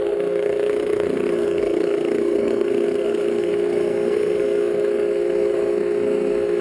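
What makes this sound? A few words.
ATV engine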